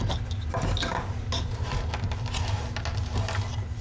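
Light clicks and taps of small plastic parts being handled and set down on a table, as 3D-printed enclosure pieces are moved aside, over a steady low hum.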